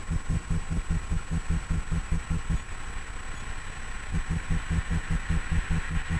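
Low, rhythmic thumps of wind buffeting the microphone, several a second, over the faint rumble of an approaching freight train hauled by an electric locomotive; the train noise grows louder near the end.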